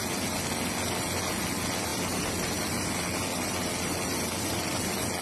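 Steady drone of an aircraft heard from inside the cabin: a constant low hum under an even rushing noise, unchanging throughout.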